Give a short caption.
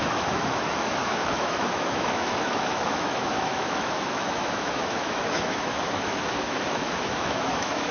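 Steady rushing outdoor background noise, even throughout, with no distinct events standing out.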